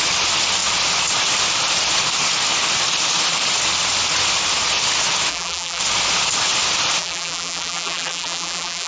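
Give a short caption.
Steady rain: an even hiss with small scattered drop ticks.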